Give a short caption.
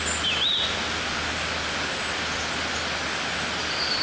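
Outdoor ambience.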